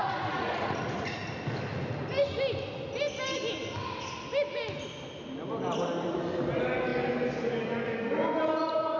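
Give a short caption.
Youth handball game in a sports hall: a handball bouncing on the wooden floor among near-continuous shouting voices of players and coaches, echoing in the large room.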